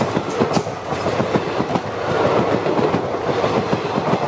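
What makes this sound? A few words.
train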